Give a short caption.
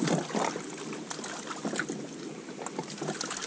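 Kayak on the water: a steady wash of water against the hull.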